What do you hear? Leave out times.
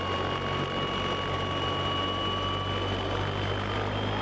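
Agusta A109 twin-turbine helicopter starting up on the ground: a steady low rotor thrum.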